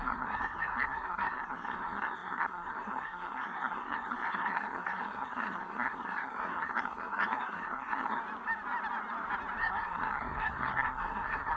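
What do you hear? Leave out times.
A large flock of geese, Ross's geese foremost, calling all at once in a dense, unbroken chorus of honking.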